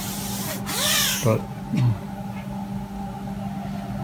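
Two short rustling hisses of handling in the first second and a half, over a faint steady hum.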